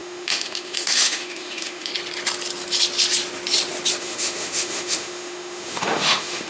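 Handling noises of small everyday-carry gear: a small metal flashlight screwed shut after a battery is put in, then fitted into a leather wallet, giving a run of light clicks, taps and rubbing. A faint steady hum sits underneath.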